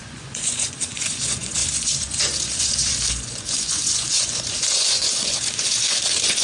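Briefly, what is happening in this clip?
A small crinkly plastic wrapper being torn and crinkled open by hand.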